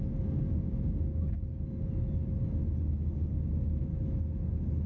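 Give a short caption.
Airbus A320 jet engines running at high power, heard from inside the cabin as a loud, steady low rumble with a steady whine above it.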